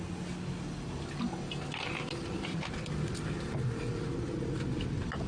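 Cooking oil poured from a plastic bottle into an aluminium wok and starting to heat, with a few scattered small clicks and pops over a low steady hum.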